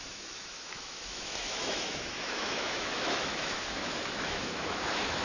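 Geothermal hot spring boiling hard, a loud, steady rush of bubbling and splashing water that swells about one and a half seconds in.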